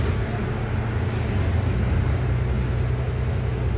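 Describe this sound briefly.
Interior ride noise of a 2013 New Flyer XD40 diesel city bus: a steady low engine and drivetrain drone with road noise and faint light rattles.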